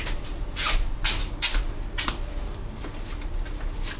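Scattered short knocks and rustles from a person getting up from an office chair and moving about: a handful in the first two and a half seconds and another near the end, over a steady low hum.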